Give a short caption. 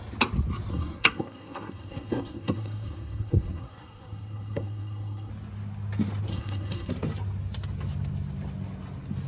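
Handling noise in a car's engine bay: scattered clicks, knocks and rubbing as a heater hose and wiring are moved by hand.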